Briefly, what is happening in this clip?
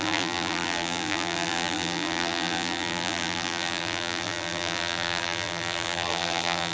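Numatic NV200 cylinder vacuum cleaner running steadily with a constant motor hum as its floor tool is pushed over carpet, with a few light knocks scattered through.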